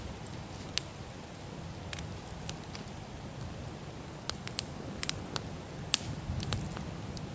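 Wood campfire crackling, with irregular sharp pops and snaps over a low steady rumble of burning.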